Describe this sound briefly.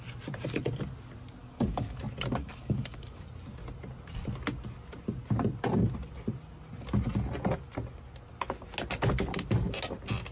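Hands fitting aftermarket turbo-style AC vents into a plastic dash trim bezel: scattered plastic clicks, knocks and rattles as the vents are pushed in and twisted until they click into place, over a steady low hum.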